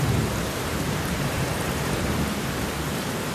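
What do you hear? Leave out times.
Steady rain with several rolls of thunder.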